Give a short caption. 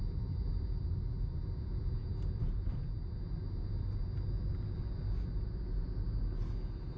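Car cabin noise while driving in third gear: a steady low rumble of engine and tyres on the road, heard from inside the car.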